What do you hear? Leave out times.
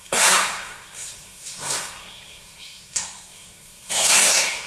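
Steel trowel scraping and working tile mortar.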